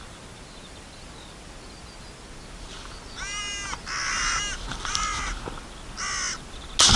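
A carrion crow cawing four or five times, starting about three seconds in, followed near the end by a single very loud shotgun shot from a pump-action Winchester SXP.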